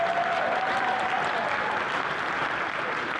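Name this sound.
audience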